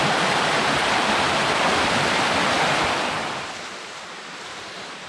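Small rocky woodland stream rushing steadily, an even white-noise rush of water. It drops away sharply about three and a half seconds in, leaving a much quieter background.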